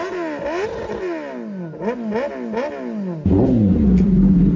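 Kawasaki ZX-10R inline-four revved in a series of quick throttle blips, its pitch jumping up and falling back about five times. About three and a half seconds in the sound switches abruptly to the engine running lower and steadier with a heavy low rumble and a couple of sharp clicks.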